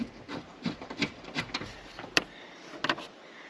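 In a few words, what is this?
handling noise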